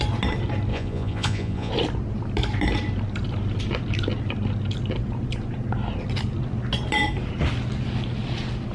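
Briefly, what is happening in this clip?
Metal spoon clinking and scraping against a glazed ceramic bowl in many short, irregular taps, with chewing in between.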